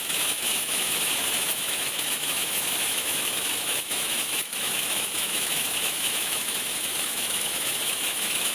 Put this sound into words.
Soundscapes > Nature
rain on plastic roof
Sounds of the rain hitting the plastic roof in my garden.